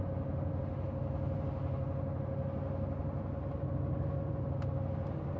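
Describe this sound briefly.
A fishing boat's engine running steadily under way: a constant low drone with a steady higher hum over it.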